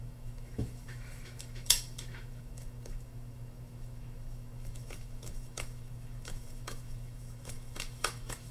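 Scattered small clicks and ticks of the metal parts of an Abu Garcia Ambassadeur 6500CL baitcasting reel as a piece is screwed on and the reel is turned in the hands to work in fresh oil. The clicks come thicker near the end, over a steady low hum.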